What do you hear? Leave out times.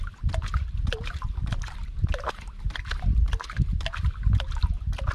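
Water lapping and sloshing against a small outrigger boat's hull, with irregular small splashes and drips, over a steady low rumble.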